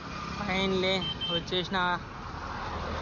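Road traffic on a multi-lane highway: cars driving past with a steady rumble of engines and tyres, a little stronger near the end.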